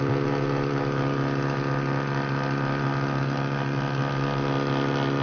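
Core Innovations wireless portable thermal printer printing, its paper-feed motor giving a steady, even hum.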